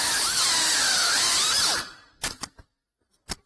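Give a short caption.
FPV quadcopter motors and propellers whining loudly, their pitch sliding up and down with the throttle.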